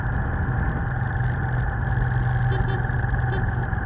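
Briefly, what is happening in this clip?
Motorbike engine running steadily at cruising speed, with steady road and wind noise.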